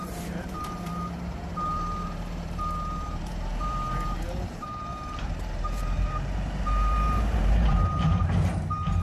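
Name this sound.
reversing alarm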